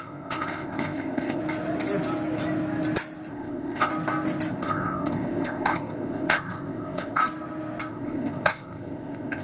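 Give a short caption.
Metal hibachi spatula and fork clacking against each other and tapping on the steel griddle in quick, irregular runs of sharp clicks, over a steady low hum.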